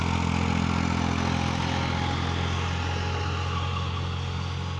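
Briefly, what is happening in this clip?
Massey Ferguson 255 tractor's three-cylinder diesel engine running steadily under load, driving a Wirax rotary mower as it cuts grass.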